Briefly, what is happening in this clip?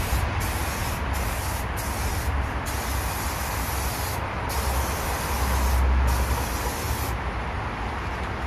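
SprayMax 2K Clear Glamour aerosol can spraying clear coat in a steady hiss, broken by many brief let-offs of the nozzle, with a low rumble underneath.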